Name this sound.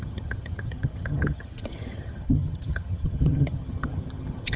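clicking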